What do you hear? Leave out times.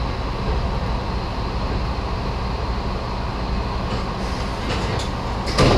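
Nose Electric Railway 7200 series electric train running, a steady low rumble heard from inside the front car.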